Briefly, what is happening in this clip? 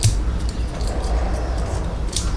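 Plastic parts of an HG Uraven Gunpla kit clicking and ticking as pieces are snapped on and the joints are posed by hand, over a steady low hum. There is a single sharp thump a little past the three-quarter mark.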